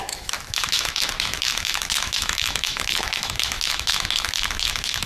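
Aerosol can of guide coat being shaken by hand, its mixing ball rattling in a fast, steady run of clicks.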